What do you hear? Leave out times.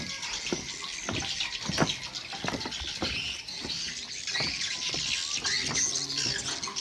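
Footsteps on a wooden plank boardwalk: the loose, weathered boards knock under each step at a walking pace. Birds chirp over a steady high background hiss.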